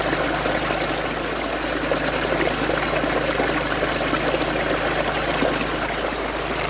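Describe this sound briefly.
Water trickling and running steadily over a stream weir, dipping briefly a few times.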